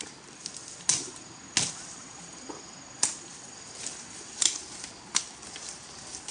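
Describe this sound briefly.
A knife blade hacking at thin saplings and branches.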